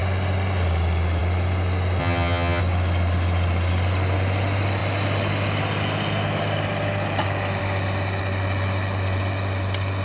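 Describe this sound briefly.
Farm tractor diesel engines running steadily under working load.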